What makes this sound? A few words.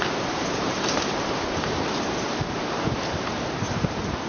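wind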